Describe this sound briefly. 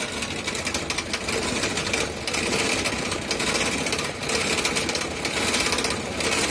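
Cotton candy machine running, its spinning head rattling steadily as pink sugar floss is wound onto a stick.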